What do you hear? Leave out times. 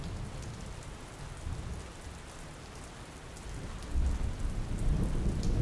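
Thunderstorm: steady rain with repeated rolls of thunder.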